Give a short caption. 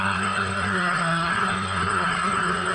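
Multirotor drone's motors and propellers running with a steady buzz, heard close up from the aircraft itself; the pitch holds level throughout.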